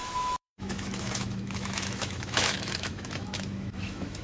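A steady 1 kHz test-tone beep over static, a colour-bars edit effect, cuts off sharply under a second in. After a brief dropout comes a steady low hum, with a plastic crisp bag crinkling and bottles knocking as they are carried.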